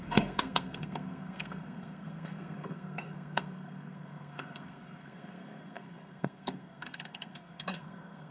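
Ratchet and half-inch socket clicking and clinking as they are fitted onto the muffler mount bolts, with a few sharp clicks about half a second in and a quick run of clicks near the end, over a steady low hum.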